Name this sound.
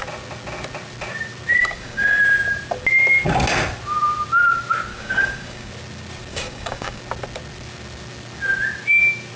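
whistling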